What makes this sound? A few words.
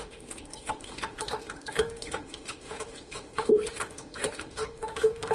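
pouring water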